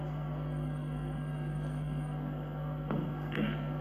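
A steady electrical hum runs under the quiet hall. Near the end come two sharp clicks about half a second apart: a cue tip striking the cue ball on a three-cushion carom table, then a ball contact as the shot plays.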